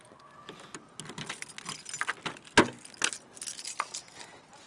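Car keys jingling in hand as a sedan's door is unlocked and opened, with one sharp clunk from the door about three seconds in.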